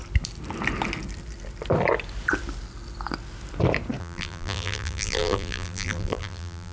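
Close-miked chewing of raw beef sashimi: irregular wet mouth clicks and smacks, with two louder smacks a little over two seconds and about three and a half seconds in.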